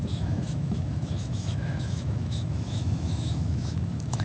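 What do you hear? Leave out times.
Dry-erase marker writing on a whiteboard: a run of short, faint scratchy strokes as letters are written, over a steady low room hum.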